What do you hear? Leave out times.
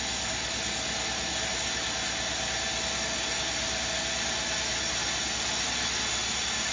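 A sawmill band saw running, a loud, steady machine noise without breaks.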